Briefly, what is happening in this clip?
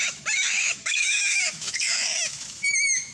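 Macaques giving a rapid string of short, high-pitched screams and squeals, each call arching up and down in pitch, in clusters of two or three.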